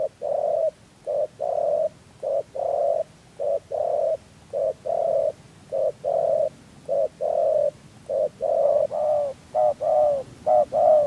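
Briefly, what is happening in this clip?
Spotted dove giving its bowing coo, the 'gù' call.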